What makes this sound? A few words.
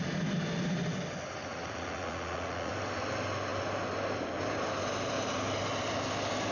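tractor engine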